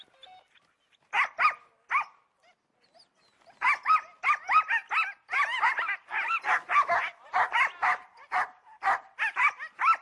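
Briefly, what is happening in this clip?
Sled dogs barking in quick, overlapping volleys of high-pitched barks.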